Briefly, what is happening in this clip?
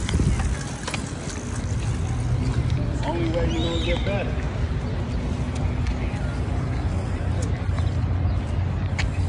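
Outdoor beachfront ambience.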